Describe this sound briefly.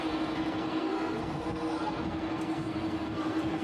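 Airbus A321's IAE V2500 turbofan engines running at idle as the airliner taxis.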